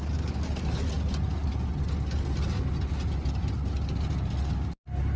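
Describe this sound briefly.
Steady rumble of a motor vehicle's engine and road noise, heard from on board while riding.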